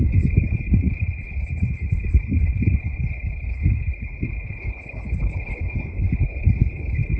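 Crickets trilling steadily at night, with faster, higher-pitched insect pulsing coming and going, over an irregular low rumble of wind buffeting the microphone.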